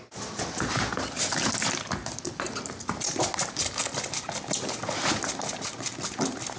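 A bottle-fed lamb suckling hard on a milk bottle's teat: rapid, irregular smacking and slurping clicks, with a few louder smacks.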